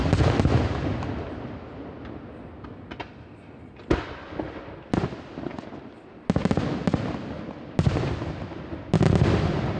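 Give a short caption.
Senatore Fireworks aerial shells bursting one after another, each a sharp bang trailing off in a rolling echo.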